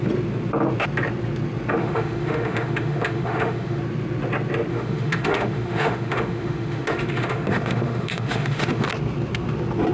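Irregular metallic clicks and taps of a large nut being threaded onto a through-hull fitting and tightened with an adjustable wrench, over a steady low hum.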